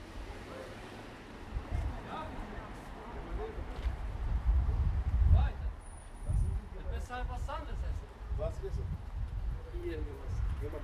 U, Mannheim - Kasimir Malewitsch walk, eight red rectangles
lunch break, no problem